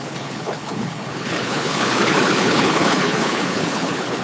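Small surf breaking and washing up a sandy beach around a boat's bow, a wave swelling about one and a half seconds in and easing off near the end.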